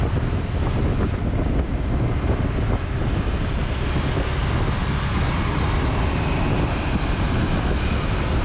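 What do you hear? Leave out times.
Steady wind rumble on the microphone mixed with road traffic, heard from a moving bike.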